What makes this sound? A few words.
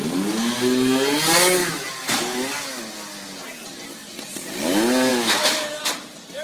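motorcycle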